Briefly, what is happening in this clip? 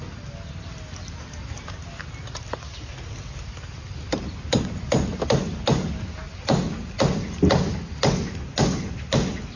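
Knife chopping on a cutting board.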